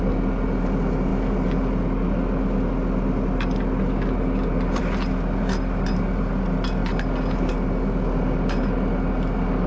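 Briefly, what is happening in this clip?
Flatbed tow truck's engine idling steadily while a wheel strap is ratcheted tight.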